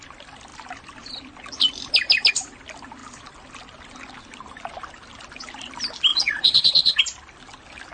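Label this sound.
nightingale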